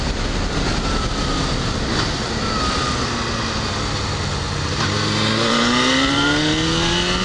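Motorcycle engine running while riding, with wind rushing over the microphone. About five seconds in, the engine accelerates and its pitch climbs for about three seconds, then drops as the throttle eases or the bike shifts gear near the end.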